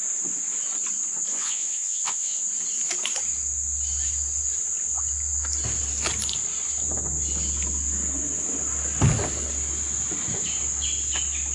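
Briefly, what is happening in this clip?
Insect chorus, a steady high-pitched drone.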